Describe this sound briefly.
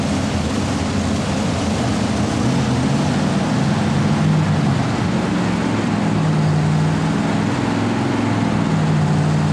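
Pro Stock pulling tractor's turbocharged diesel engine running hard under load as it drags the weight sled, its pitch rising and falling.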